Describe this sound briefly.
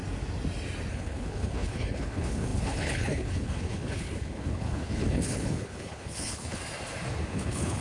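Double-stack intermodal freight train's container well cars rolling past close by: a steady heavy rumble with wheel clatter and brief wheel squeals now and then.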